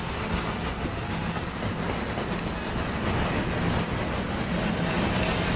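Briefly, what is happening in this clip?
NJ Transit Multilevel double-deck passenger coaches rolling past on the track, a steady rush of wheel and rail noise.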